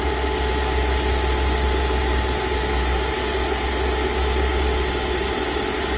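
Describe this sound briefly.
Milwaukee M18 12-tonne battery hydraulic cable crimper running through a crimp on a copper cable lug: a low motor hum.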